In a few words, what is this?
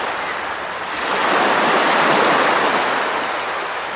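ocean waves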